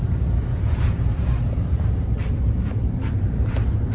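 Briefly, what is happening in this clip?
Steady low hum of a small cabin's room tone, with faint rustles and soft taps from the handheld camera being carried.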